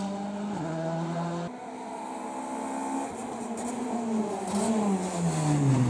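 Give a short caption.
Rally cars driven hard through mountain hairpins, among them a Škoda Fabia R5: engines revving up and dropping through gear changes, with sharp cracks and tyre squeal in the loudest stretches.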